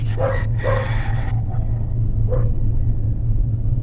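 Three faint, short animal calls over a steady low hum.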